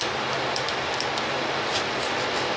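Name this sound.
knife cutting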